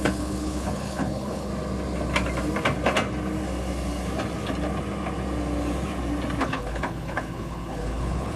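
Doosan DX140W wheeled excavator's diesel engine running steadily while it digs, with scattered sharp clanks and knocks from the bucket working the soil, a cluster about three seconds in and another about seven seconds in. The engine's low hum drops a little near the end.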